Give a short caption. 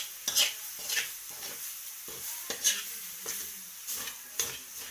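Red ant eggs and beaten egg frying in a wok as they are stirred.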